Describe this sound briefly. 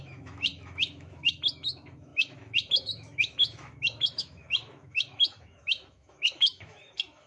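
Long-tailed shrike singing in full voice.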